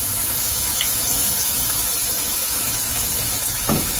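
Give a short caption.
Zucchini fritter batter frying in shallow hot oil in a frying pan.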